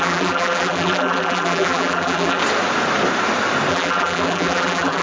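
Steady noise inside a car during a thunderstorm, with a short thump about every second and a half from the windshield wipers sweeping the rain-wet glass.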